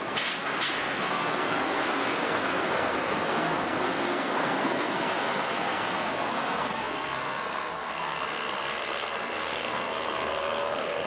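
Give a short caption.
Road traffic dominated by heavy lorries passing round a roundabout: diesel truck engines and tyre noise in a steady, continuous din.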